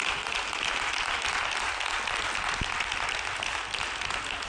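Congregation applauding: many hands clapping in a steady, even patter.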